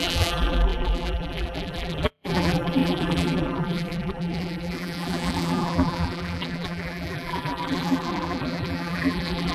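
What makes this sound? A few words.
traffic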